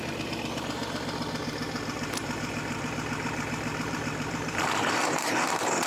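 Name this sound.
car exhaust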